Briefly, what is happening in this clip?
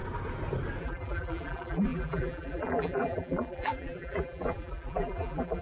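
Massey Ferguson 254S tractor engine idling steadily, with a scatter of sharp clicks and knocks as the trailer's lighting cable is handled.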